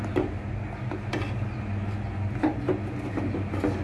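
Silicone spatula stirring a thick paste in an aluminium pot, scraping and knocking against the pot several times, over a steady low hum.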